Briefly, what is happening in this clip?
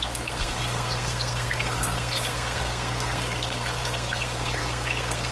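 Water trickling and bubbling steadily.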